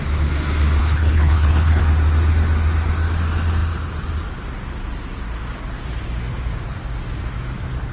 cologne, barbarossaplatz, verkehrszufluss pfälzer strasse
strassen- und bahnverkehr am stärksten befahrenen platz von köln - aufname morgens
soundmap nrw: